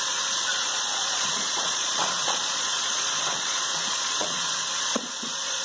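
Vacuum cleaner running steadily as its brush nozzle is drawn along the frets of a Stratocaster neck, sucking up the metal filings left from fret levelling. There are a few light knocks and taps as the nozzle bumps the neck.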